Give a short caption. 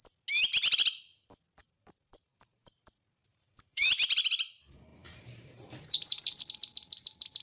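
A kinoi leafbird singing: a varied run of short, loud, high chattering phrases with pauses between them.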